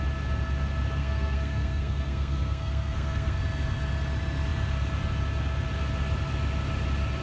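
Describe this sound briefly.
Helicopter in flight, heard from inside the cabin: a loud, steady deep rumble with a steady whine over it.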